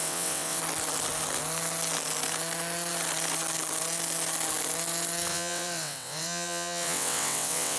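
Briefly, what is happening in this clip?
String trimmer (weed eater) motor running steadily at high speed.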